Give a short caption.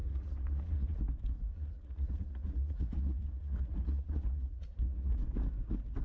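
Mountain bike riding over a rough, rocky trail.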